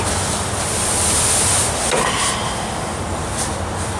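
Hammock fabric rustling as a person shifts and lies back in it, with one brief sharp sound about two seconds in.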